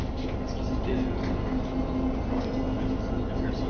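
Inside a moving city bus: a steady engine and road rumble with a pulsing hum and scattered light rattles from the cabin.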